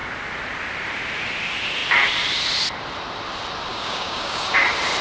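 A beatless breakdown in a drum and bass track, made of swelling noise. A rising whoosh cuts off sharply about two and a half seconds in, and a short brighter burst comes about every two and a half seconds.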